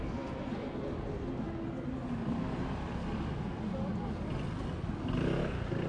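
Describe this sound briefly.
Busy pedestrian shopping-street ambience.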